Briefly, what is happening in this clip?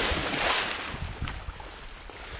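Black gundog leaping off the bank into a river on a retrieve.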